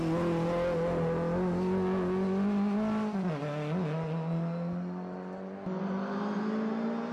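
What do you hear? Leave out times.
Lada 2105 VFTS rally car's 1.6-litre four-cylinder engine revving hard as it is driven flat out, the pitch climbing and dropping again and again with gear changes and lifts.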